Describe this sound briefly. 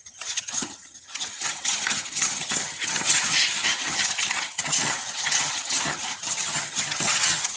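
Crinkling and rustling of a padded paper mailer and a plastic anti-static bag being handled and opened by hand, in bursts of sharp crackles with brief pauses.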